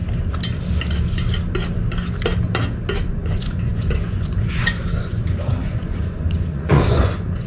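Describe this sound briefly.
A metal fork clinking and scraping against a metal pan as noodles are picked up and eaten, with a few slurps, over a steady low hum.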